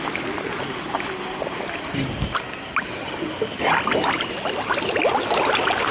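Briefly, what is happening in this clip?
Canal water sloshing and trickling as a person wades and handles floating banana-trunk fish traps, with scattered small plops and clicks at the surface.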